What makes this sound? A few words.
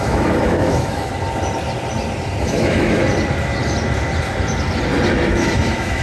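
background noise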